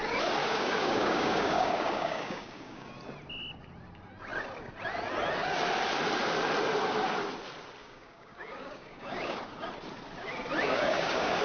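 Traxxas X-Maxx brushless electric RC monster truck tearing through puddles and wet sand. Three long bursts of rushing water spray and tyre noise come with quieter gaps between them.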